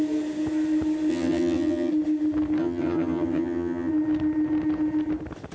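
Electric multiple unit local train running at speed: a steady electric hum with a regular throb over the rumble of the wheels on the rails. The hum cuts off about five seconds in, leaving a quieter rumble.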